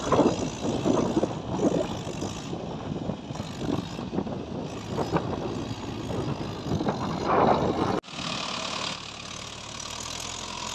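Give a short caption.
Tractor diesel engine working a rotavator through wet paddy mud, heard under uneven, gusty noise.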